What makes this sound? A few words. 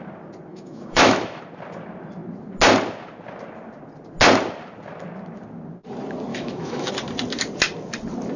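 rifle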